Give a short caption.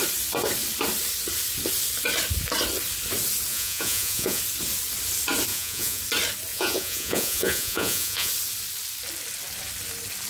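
Curry paste and onion wedges sizzling in oil in a metal wok, with a metal spatula scraping and clicking against the wok as they are stir-fried.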